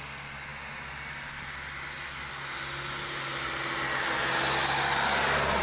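A motor vehicle passing by, its sound building to a peak about four and a half seconds in and then fading, over a steady low hum.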